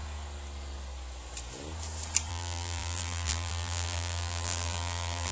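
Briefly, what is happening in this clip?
Engine of an Ebeaver small tracked, remote-controlled harvester running steadily.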